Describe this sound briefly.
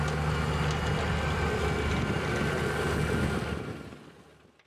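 Fendt 820 Vario tractor's six-cylinder diesel engine running steadily under load while spreading slurry with a tanker and trailing-hose boom.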